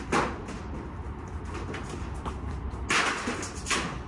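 A parkour run-up and jump: sneakers striking concrete and brick, with a sharp step near the start, a few light footfalls, then two loud shoe impacts about three and four seconds in as he plants and pushes off the wall. A steady low city rumble runs underneath.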